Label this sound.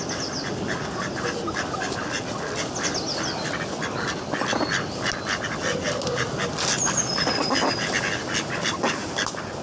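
duck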